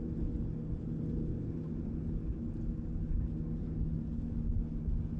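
A steady low motor hum with a few level tones over a low rumble, broken by a couple of brief low thumps in the second half.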